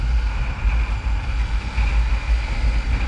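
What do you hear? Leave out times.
Motorcycle riding in traffic, heard from the rider's own microphone: heavy wind rumble with the engine and road noise running underneath.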